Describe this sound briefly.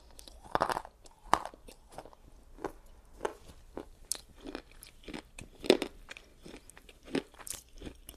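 Black slate edible clay bar being bitten and chewed close to a clip-on microphone: a dense run of sharp crunches.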